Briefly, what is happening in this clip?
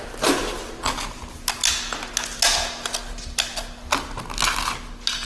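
Gear being handled: rustling and tearing sounds of fabric straps on a tactical vest and a cloth forearm wrap.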